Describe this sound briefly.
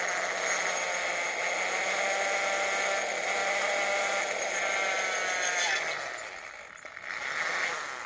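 Cordless drill boring a hole through the aluminium anti-ventilation plate of an outboard's lower unit.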